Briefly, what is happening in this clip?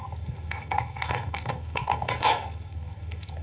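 Staffordshire bull terrier gnawing and crunching on a bone, with irregular sharp cracks and clicks as pieces break off.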